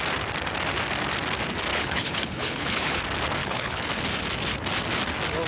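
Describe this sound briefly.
Steady wind rushing over a helmet or handlebar action camera's microphone at riding speed, mixed with the running of a Bajaj Boxer 100cc motorcycle's single-cylinder engine.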